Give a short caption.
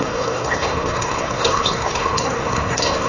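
Water hissing through an old toilet tank's ballcock fill valve as the tank fills.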